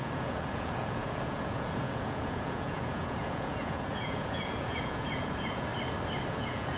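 Steady low rumble of distant engine noise. About halfway through, a bird chirps a quick run of short high notes, about two or three a second.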